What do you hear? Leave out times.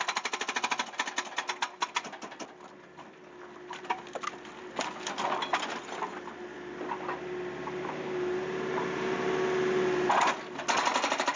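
Rockblaster hydraulic breaker hammer on a Case excavator pounding a concrete pool wall, long runs of rapid blows broken by a few short pauses. The excavator's engine runs steadily underneath.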